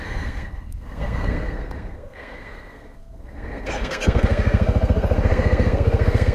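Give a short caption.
Honda CRF300 Rally's single-cylinder engine running.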